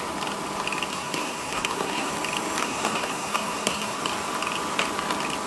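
TT-scale model steam locomotive running along the track with its freight train: a light, rapid, regular ticking from the running gear and wheels, over a steady hum.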